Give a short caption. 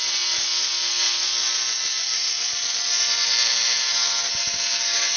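Rotary spark-gap Tesla coil running continuously, its spark arcing between two stacked toroids: a steady, loud buzz with a hissing crackle. The pitch of the buzz is set by the rotary gap's firing rate and wanders slowly up and down.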